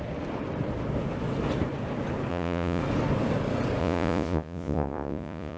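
DB Class 261 diesel-hydraulic locomotive running as it hauls a freight train slowly past, with wind noise on the microphone. The wind noise stops suddenly a little over three and a half seconds in, leaving the engine and a series of short knocks.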